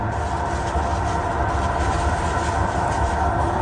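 Steady rumble and hum of commercial kitchen equipment, such as the extractor hood and the burners under the stockpots, running without a break.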